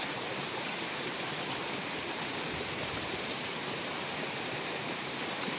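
Steady rush of running water in a stream pool, with a small splash near the start.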